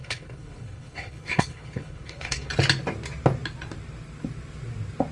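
Steel 12 mm open-end wrenches clinking against a nut and an aluminium pressure-cooker lid as the lid's handle nut is tightened: a run of irregular metallic clicks and clinks, a few louder ones about two and a half seconds in and near the end.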